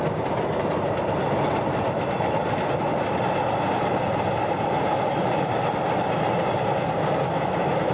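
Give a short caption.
Long Island Rail Road electric multiple-unit trains running across a steel trestle viaduct, a steady, loud rolling noise.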